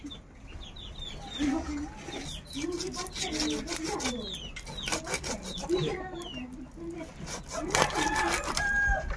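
Hens clucking in short, repeated calls, with sharp scraping clicks as fish scales are scraped off against the blade of a boti, a large knife fixed upright on a wooden base.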